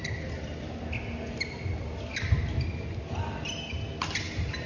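Badminton rally: court shoes squeaking in short chirps on the court floor, with thudding footsteps and one sharp racket-on-shuttlecock hit about four seconds in.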